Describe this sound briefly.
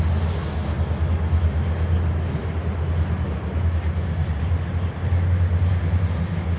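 CFR Class 65 GM diesel locomotive pulling away with a train of double-deck coaches: the engine's deep steady drone under the rumble of the wheels on the track. The sound slowly fades as the train draws away.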